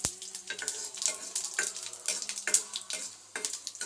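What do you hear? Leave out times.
Dried red chillies and spice seeds crackling and spluttering in hot oil in an iron kadai while being tempered.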